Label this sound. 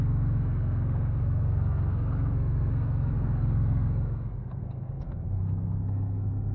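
car engine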